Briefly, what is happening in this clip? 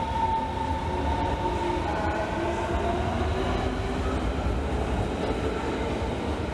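Berlin S-Bahn electric train pulling away and speeding up, its traction motors whining in several tones that rise steadily in pitch over a running rumble of wheels on rail.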